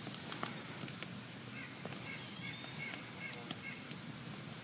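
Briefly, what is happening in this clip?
Wood campfire popping now and then with sharp cracks, over a steady high-pitched drone of insects.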